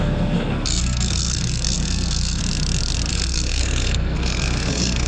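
A boat's engine runs steadily with a low drone while trolling. About half a second in, a steady high hiss joins it and breaks off briefly near the end.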